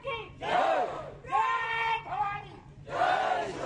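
Call-and-response slogan chanting: a single woman's voice calls out a slogan and a crowd of cadets shouts the reply together. The group shout comes about a second in and again near the end, with the lone call between.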